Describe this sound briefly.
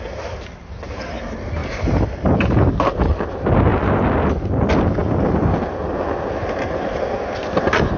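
Skateboard wheels rolling on concrete in a low, continuous rumble that swells and fades as the boards pass, with sharp clacks of a board hitting the ground now and then.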